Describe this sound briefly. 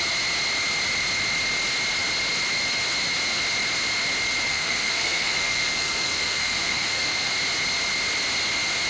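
Boeing KC-135A's Pratt & Whitney J57 'stovepipe' turbojet engines running steadily during a ground maintenance run: a loud, even rush of jet noise with a steady high-pitched whine that holds the same pitch throughout.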